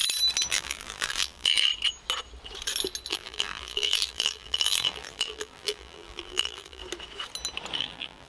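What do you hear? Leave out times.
Metal measuring spoons and small glass spice jars clinking and tapping against a stainless steel mixing bowl as dry ingredients are measured out, with scattered clicks and scrapes.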